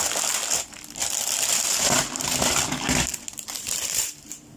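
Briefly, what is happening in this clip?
Clear plastic packaging crinkling as hands open it and take out small pink plastic toy accessories, with light clicks and clatter of the plastic pieces.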